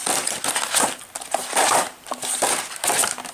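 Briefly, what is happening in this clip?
Laminated number cards and binder pages being handled: irregular rustling of plastic-coated card with short sharp clicks and brief tearing sounds as cards are taken off and set onto a laminated page.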